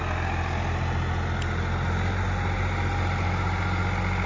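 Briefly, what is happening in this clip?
Sonalika tractor's diesel engine running steadily under load as it pulls a rotary tiller through sandy soil.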